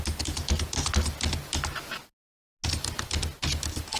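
Rapid keystrokes on a computer keyboard typing a line of code. The clicking breaks off into dead silence for about half a second past the middle, then resumes.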